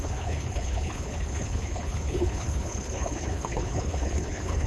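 Steady, high-pitched drone of insects chirring, over a low rumble.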